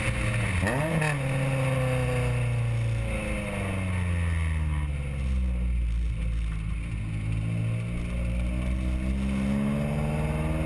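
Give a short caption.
Honda B16A 1.6-litre DOHC VTEC four-cylinder engine heard through a custom side-exit exhaust (4-1 header, test pipe, resonator, SLP Loudmouth muffler) while driving.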